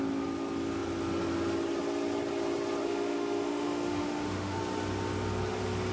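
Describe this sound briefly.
Boat outboard engine throttling up.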